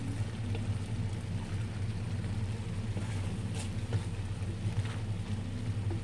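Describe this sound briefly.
A steady low mechanical hum, with a few light clicks and clinks of utensils against a cooking pot.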